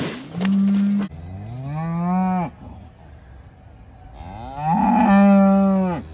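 Cattle mooing: a short moo about half a second in, a rising moo soon after, and a longer, louder moo around four and a half seconds in. At the start, a cow's nose rubbing against the camera makes scraping noises.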